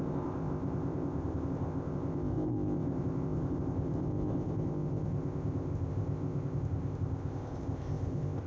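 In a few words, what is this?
car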